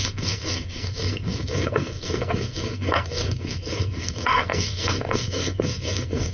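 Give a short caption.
Whole coriander seeds being ground on a shil-nora: the stone roller is rubbed back and forth across the grooved stone slab in quick, even strokes, crushing the seeds.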